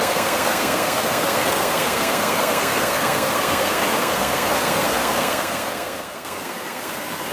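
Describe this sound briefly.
Mountain stream rushing over a shallow rocky bed: a steady rush of water.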